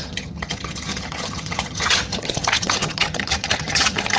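Foil wrapper of an Upper Deck hockey card pack crinkling and tearing as it is pulled open by hand: a dense crackle that gets louder about two seconds in and again near the end.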